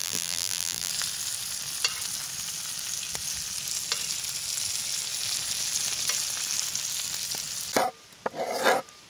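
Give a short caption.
Steak with herb butter sizzling on a hot griddle plate over coals.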